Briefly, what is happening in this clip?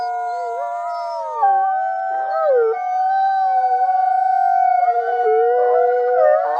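A pack of wolves howling in chorus: several long, overlapping howls at different pitches, some held steady and others bending up and down.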